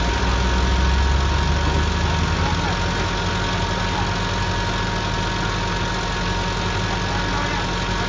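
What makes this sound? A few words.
truck engine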